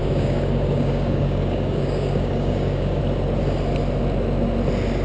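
Small boat's motor running steadily, a constant low hum over a low rushing rumble as the boat cruises through floodwater.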